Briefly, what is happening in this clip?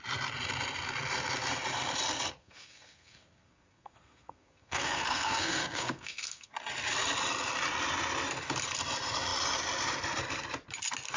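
Utility knife blade drawn through leather along a metal ruler, cutting thin strips.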